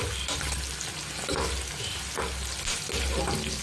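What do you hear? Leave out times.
Chopped onions sizzling in hot oil in a frying pan, stirred with a spatula that scrapes and clacks against the pan at irregular moments.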